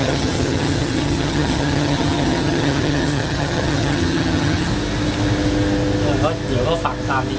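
Steady mechanical hum with a constant low tone, from a machine running in the room; a voice speaks briefly near the end.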